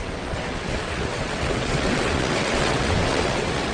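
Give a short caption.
Water rushing and foaming along the hull of a sailing yacht running fast through choppy seas, with wind buffeting the microphone.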